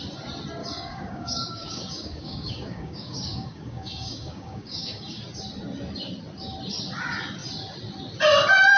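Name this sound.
rooster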